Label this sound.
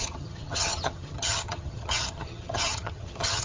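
ratchet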